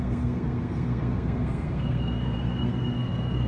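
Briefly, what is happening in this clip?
A Waratah A-set electric train stands at the platform with its doors open, its onboard equipment humming steadily under a low hiss.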